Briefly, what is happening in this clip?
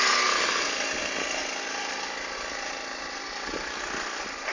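A 54cc two-stroke pocket bike with an aftermarket exhaust, ridden in laps.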